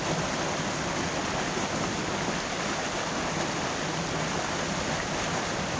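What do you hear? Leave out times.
Shallow rocky stream running over boulders and small cascades: a steady, unchanging rush and splash of water.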